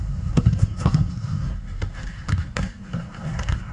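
Sharp thumps of a football being struck and met: two loud thumps about half a second apart near the start, then a few lighter knocks.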